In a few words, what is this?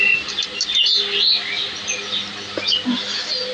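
pouring water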